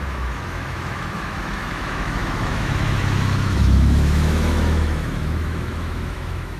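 A car passing by on the road, its noise swelling to a peak about three and a half seconds in and then fading.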